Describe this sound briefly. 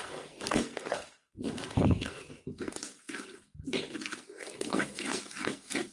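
Thick, glossy slime being poked and pressed with fingertips, giving a rapid, irregular stream of sticky clicks and pops.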